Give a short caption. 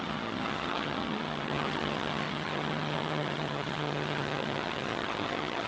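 A steady rush of wind and water noise, with the 2004 Larson Cabrio 240's MerCruiser 5.0 MPI V8 stern drive under way at speed underneath.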